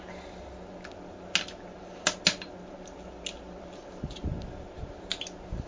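Eggs being cracked one at a time into a small glass bowl: a few sharp taps and clicks of eggshell and glass, most of them between one and a half and two and a half seconds in, then some soft thuds around four seconds in.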